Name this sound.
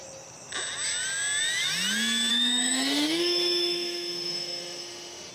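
RC plane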